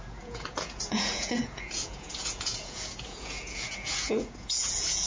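Small clicks and rustles of a watch strap and metal buckle being handled and fastened around a wrist, with a few short murmurs and a brief rustle near the end.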